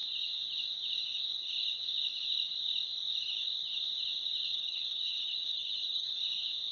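Crickets trilling in a steady high chorus, with a softer pulsing call just beneath it.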